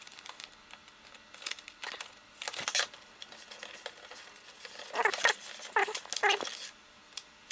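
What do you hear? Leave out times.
Blue painter's tape being peeled off its roll and pressed down onto a hard plastic model truck body: short, irregular rasps and rubs.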